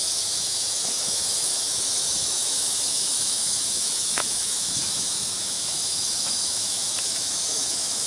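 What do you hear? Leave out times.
Steady high-pitched hiss of outdoor ambience.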